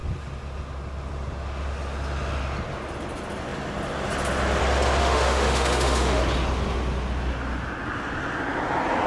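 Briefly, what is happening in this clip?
Jet engines of an AirAsia Airbus A320 on final approach, mixed with road traffic noise.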